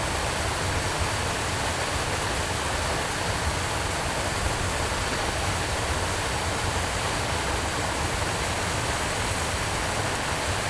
Soundscapes > Nature
Waterfall, distance, thunderous bass
The Loup of Fintry from a distance. Very nice low end in this recording. Recorded in ORTF using Line Audio CM4's.
field-recording, river, stream, water, waterfall